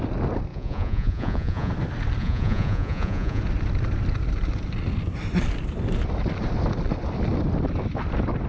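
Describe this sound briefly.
Wind buffeting the microphone of a camera on a downhill mountain bike at speed, with the tyres crunching over loose gravel and dirt and the bike rattling on the rough trail in many short knocks.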